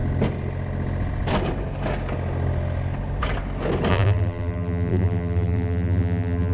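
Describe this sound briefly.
Mini excavator's engine running steadily while its bucket digs into lawn sod and soil, with repeated sharp cracks and scrapes as the bucket teeth break through the ground.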